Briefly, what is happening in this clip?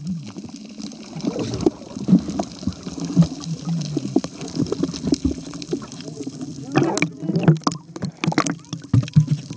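Muffled water sloshing and gurgling around a camera in the water, in uneven surges.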